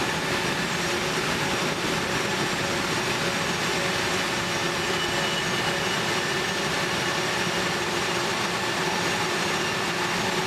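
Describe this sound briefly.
A-10 Thunderbolt II's twin General Electric TF34 turbofan engines running steadily: a constant jet roar with a high, even whine.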